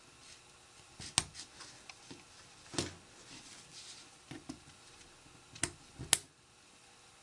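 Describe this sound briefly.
Small plastic Lego bricks being handled and pressed together: irregular light clicks and clatter, with a handful of sharper snaps as pieces lock into place.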